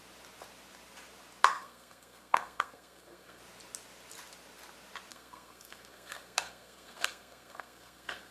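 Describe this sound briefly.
Thick slime being scooped with a plastic spoon and sliding out of a clear plastic cup onto a table, making scattered soft squelches, pops and clicks.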